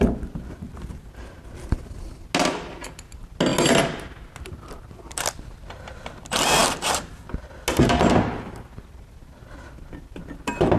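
Cordless power wrench running in short bursts, about seven times, to undo the oil pickup tube bolts on a Dodge Viper V10 block, with knocks of metal parts and tools between runs.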